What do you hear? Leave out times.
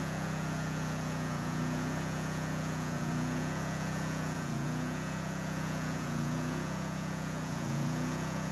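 Engine of a portable band sawmill running steadily while the blade cuts a log.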